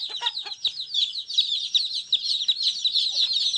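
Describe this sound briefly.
Chicks peeping in a rapid, continuous high chirping.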